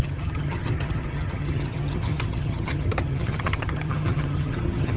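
Steady low rumble of street traffic, with a few faint clicks around the middle.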